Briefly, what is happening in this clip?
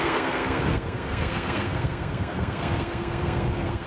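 Wind buffeting the microphone over the wash of water, with a jet ski's engine humming faintly underneath.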